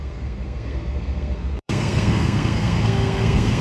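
Distant diesel engine of a demolition excavator running steadily, a low rumble under outdoor noise. It cuts out completely for a moment about two seconds in and comes back louder.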